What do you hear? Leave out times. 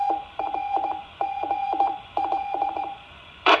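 Home-built VHF repeater sending its Morse code ident, heard through a handheld transceiver's speaker: one steady tone keyed in dots and dashes in groups.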